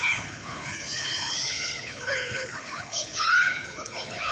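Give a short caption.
Children shouting and calling out at play: high-pitched voices rising and falling in pitch, one call after another, with no clear words.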